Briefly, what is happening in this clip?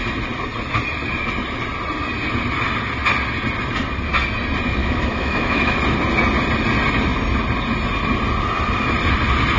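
Steady running noise of a vehicle in motion, a continuous rumble and hiss that swells and eases slowly.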